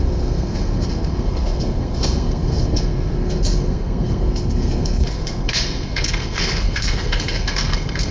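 Scattered light clicks and taps of metal parts and tools being handled, growing thicker in the second half, over a steady low hum.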